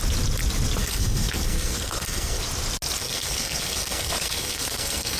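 Onion being ground on a stone slab with a stone roller: a low grinding rumble with scattered clicks. After a cut a little past halfway, chitol fish pieces frying in mustard oil in a wok: a steady crackling sizzle.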